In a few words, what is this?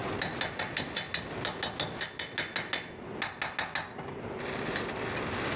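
arc welder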